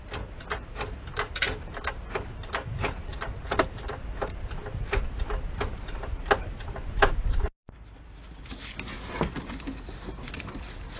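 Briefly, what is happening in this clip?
Socket ratchet on a long extension clicking in runs as bolts at the top of the gearbox are wound in or out.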